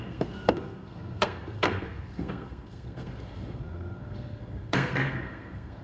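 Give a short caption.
Metal parts of a Tesla Model 3 rear drive unit knocking and clanking against a steel workbench as they are handled and set down.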